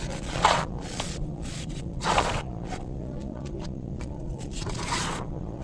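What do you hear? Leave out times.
Hands rubbing and squeezing dry sifted sand-cement powder in a bowl.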